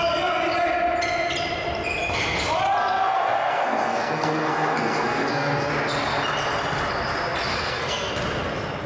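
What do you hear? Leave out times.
A basketball bouncing on a hardwood gym floor during play, with sneakers squeaking and players' voices, echoing in a large hall.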